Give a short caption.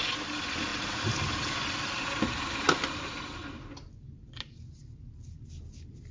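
Small milling machine spindle running with a drill bit in it, drilling a tommy bar hole through a knurled tool-steel knob.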